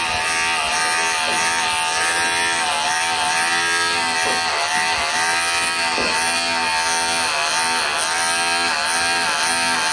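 Electric pet clippers buzzing steadily as they cut through a Persian cat's tightly matted, pelted coat. The hum dips in pitch briefly now and then as the blade meets the dense mats.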